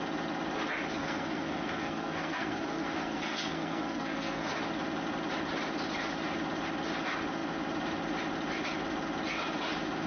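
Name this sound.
film projector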